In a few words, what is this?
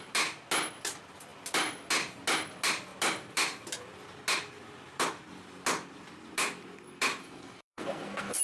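hammer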